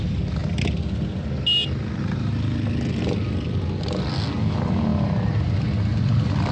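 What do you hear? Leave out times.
A procession of heavy touring motorcycles riding past at low speed, their engines rumbling steadily.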